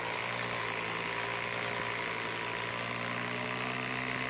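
Milwaukee M12 Fuel impact driver hammering at a steady rate as it drives an 8-inch TimberLok structural screw into a log. It stops sharply near the end as the screw seats.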